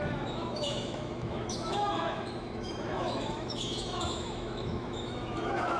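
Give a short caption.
Live basketball game sound in a large echoing gym: a ball dribbling and bouncing on the hardwood court, short sneaker squeaks, and players calling out. A steady low hum runs underneath.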